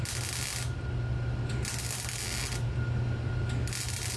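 Welder laying short plug welds to fill drilled holes in thin body sheet metal backed by a copper plate: three short bursts of welding, each under a second, with pauses between them. A steady low hum runs underneath.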